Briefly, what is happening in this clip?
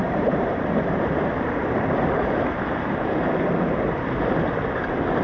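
Steady rush of falling water: a waterfall and the shallow stream below it tumbling over rocks.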